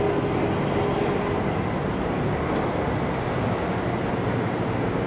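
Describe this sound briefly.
Steady, loud rumble of AAV-7A1 amphibious assault vehicle diesel engines running inside a ship's well deck.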